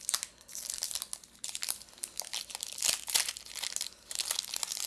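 Foil wrapper of a Pokémon TCG booster pack crinkling and tearing as it is worked open by hand, a dense, irregular run of sharp crackles. The pack is stiff and hard to tear open.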